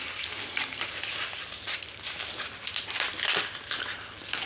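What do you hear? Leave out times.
Plastic mail package and zip-lock parts bag crinkling and rustling as they are handled and opened.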